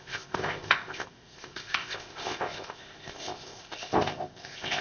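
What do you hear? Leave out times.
Pages of a picture book being flipped and handled close to the microphone: a series of short papery rustles and flaps.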